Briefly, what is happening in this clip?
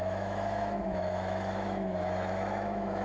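UAZ-469 engine revving under load as the 4x4 crawls through deep mud, the revs rising and dropping several times. A steady whine runs above the engine and bends up and down with it.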